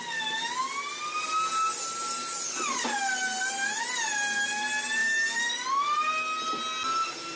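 High-pitched motor whine of an off-screen high-speed power tool, dropping in pitch as it bogs under load and climbing back as it frees up, twice.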